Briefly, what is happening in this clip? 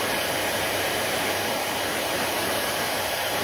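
Handheld hair dryer blowing on wet hair.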